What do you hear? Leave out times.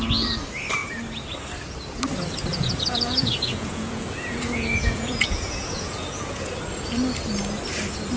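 Small birds chirping and trilling in quick runs of notes over a background hiss, with a few sharp clicks scattered through.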